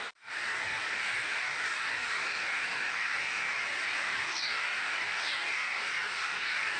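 Steady background hiss that drops out for an instant just after the start, with two faint short high chirps about two-thirds of the way through.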